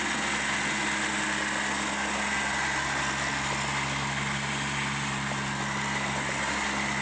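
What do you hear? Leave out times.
2005 Kubota BX23 sub-compact tractor's three-cylinder diesel engine running steadily as the tractor is driven.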